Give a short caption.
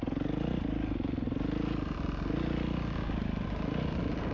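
Dirt bike engine running continuously under the rider, its revs rising and falling over and over as it is ridden.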